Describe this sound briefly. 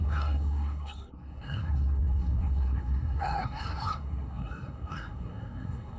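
A flock of gulls calling.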